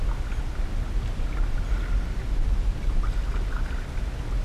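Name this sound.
canoe paddle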